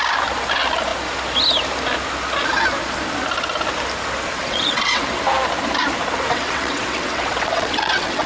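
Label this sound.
crane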